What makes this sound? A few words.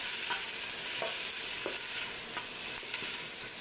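frying onions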